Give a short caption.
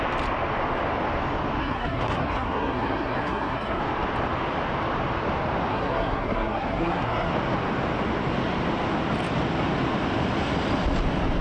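Passing trains and jet aircraft: a steady loud noise with no pitch to it.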